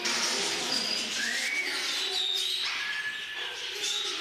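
Caged birds calling: several short whistled notes, one rising, over a busy background of chirping.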